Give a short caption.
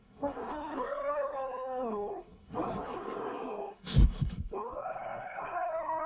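Kitten yowling in long drawn-out meows, three of them, each sliding slightly downward in pitch, with a harsher, raspier call after the first.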